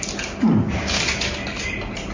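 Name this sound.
plastic wrapper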